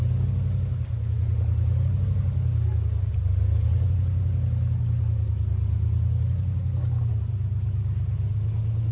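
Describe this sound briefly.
Old Jeep's engine running at low revs under load.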